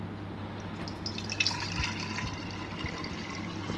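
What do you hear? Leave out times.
Lemon-sugar water poured from a glass bowl through a steel mesh strainer into a glass.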